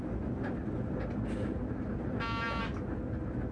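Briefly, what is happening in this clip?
Inside the driver's cab of a ČD class 363 electric locomotive running along the line, with steady running noise from the wheels and traction equipment.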